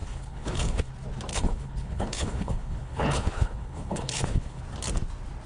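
Irregular metallic clicks, knocks and scrapes as a rusty rear wheel hub is turned and handled by hand, with the hub bolts partly undone.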